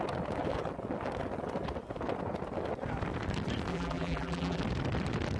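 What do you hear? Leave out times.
Vintage trolley car running fast on light-rail track, its wheels rumbling on the rails, with air rushing in at the open front window and buffeting the microphone.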